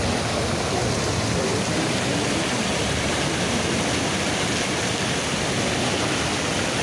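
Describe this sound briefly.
Steady rush of splashing water.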